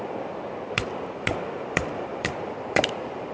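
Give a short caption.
Batoning.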